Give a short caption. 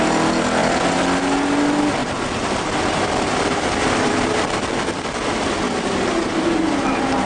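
Porsche 930 Turbo's air-cooled turbocharged flat-six running hard at track speed, heard from inside the cabin. The engine note holds steady.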